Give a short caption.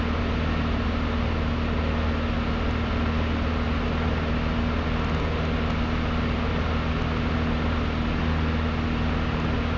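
Cessna 152's four-cylinder Lycoming O-235 engine and propeller running steadily at an unchanging pitch in flight, heard from inside the cabin over a hiss of airflow.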